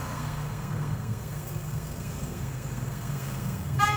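A steady low motor hum, like an engine idling, with a short high pitched tone about four seconds in.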